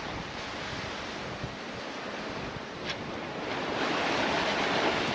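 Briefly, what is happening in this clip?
Sea water rushing and splashing past the hulls of a sailing catamaran under way, with wind on the microphone.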